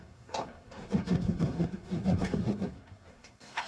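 Handling noises: a couple of sharp knocks, then about two seconds of irregular rubbing and scraping, and another knock near the end.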